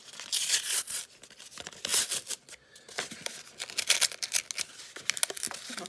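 Outer wrapper of a Topps baseball two-pack being torn open by hand: several short rips with crinkling and crackling of the wrapper between them.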